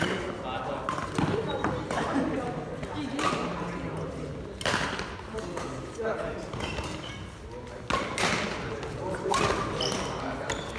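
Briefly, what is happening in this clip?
Badminton rally: rackets hitting a shuttlecock in a string of sharp cracks.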